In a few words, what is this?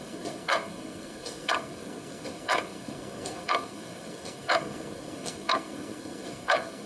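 clock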